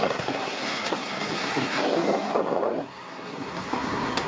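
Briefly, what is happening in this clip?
Caterpillar 320C excavator's diesel engine and hydraulics working hard as it digs and swings a load of soil, the sound surging and easing with each movement.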